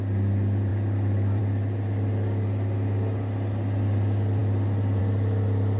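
Renault truck's diesel engine running hard at a steady speed, with a deep, even drone, as the truck pulls through deep mud.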